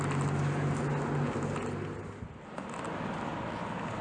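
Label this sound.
vehicle engine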